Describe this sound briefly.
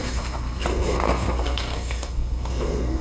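Plastic Lego pieces clicking and clattering as they are handled, picked from a loose pile and pressed onto the build. A scattering of sharp separate clicks.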